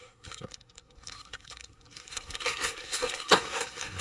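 Packaging and small parts being handled: rustling with scattered light clicks and clinks, sparse at first and busier and louder in the second half.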